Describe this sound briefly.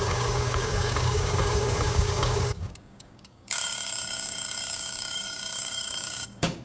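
Knocks and clunks of things being set down on a wooden board.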